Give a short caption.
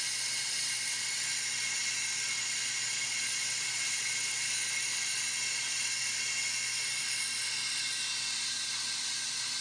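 AMMCO brake lathe spinning a large brake rotor while its cutting bits take a fast cut across the rotor faces. The lathe motor gives a steady hum under a continuous, high-pitched metallic hiss and whine from the cut.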